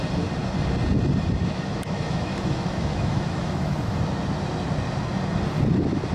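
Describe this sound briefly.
Airbus A321's IAE V2500 turbofan engines running: a steady jet rumble.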